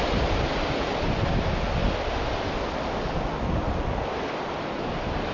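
Wind buffeting the microphone over a steady rushing hiss; the low buffeting eases after about three seconds.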